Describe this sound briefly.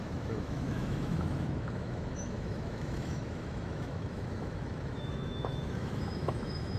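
The swollen Ghizer River rushing in flood: a steady, even rush of water with a deep rumble underneath.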